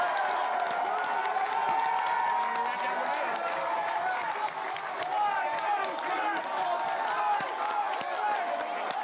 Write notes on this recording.
fun crowd, raining, hot inside, iphone